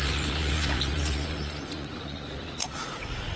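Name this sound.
vehicle engine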